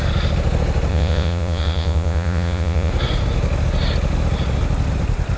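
Honda CB500X parallel-twin engine running steadily at low revs as the motorcycle crawls slowly over a muddy track.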